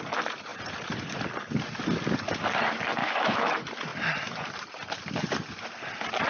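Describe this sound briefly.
Mountain bike riding down a dirt singletrack: tyres crunching over dirt and stones, and the bike rattling and knocking over bumps, with several louder surges of noise.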